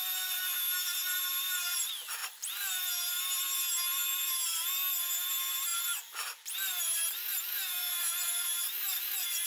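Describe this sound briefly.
Angle grinder running at speed with a steady high whine, scrubbing rust and mill scale off a steel wheel rim with a wire cup brush to clean it for welding.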